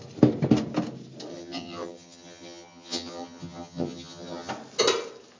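A knife blade scraping and clicking against the metal rim of an all-metal washing machine's lid, working grime out of the grooves. The scrapes and taps come irregularly, with the loudest pair near the end.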